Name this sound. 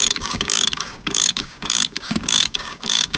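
ratchet wrench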